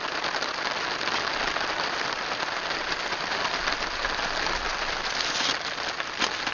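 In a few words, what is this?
rain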